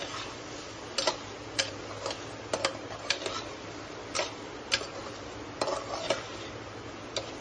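Slotted spatula stirring and scraping a thick potato curry in a metal pressure-cooker pot, with irregular clicks of the spatula against the pot about every half second to second over a steady low sizzle. The stirring is kept up without pause so the freshly added yogurt does not split.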